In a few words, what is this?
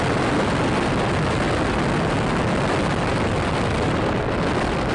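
wind noise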